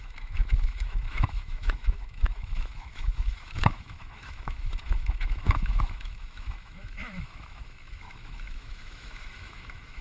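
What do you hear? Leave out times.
A 2012 Scott Scale RC 29 carbon hardtail mountain bike running fast downhill over a dirt and stone trail: steady tyre and rolling rumble with many sharp knocks and rattles as it hits roots and rocks.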